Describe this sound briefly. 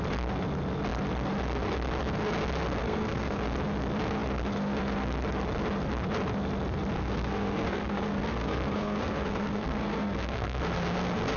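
Legends race car's Yamaha motorcycle four-cylinder engine running hard at racing speed, heard loud from inside the cockpit. Its pitch rises and falls with the throttle through the turns, and other cars' engines are mixed in.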